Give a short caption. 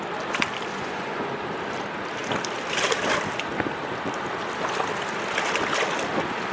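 Sea waves washing and splashing irregularly against shoreline rocks, with wind on the microphone.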